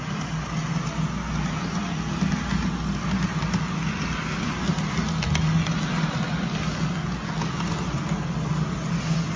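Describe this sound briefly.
HO-scale model of a Thai Krupp diesel locomotive running along the layout track, its small electric motor giving a steady hum, with a few faint clicks.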